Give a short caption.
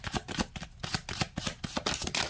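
A deck of tarot cards being shuffled by hand.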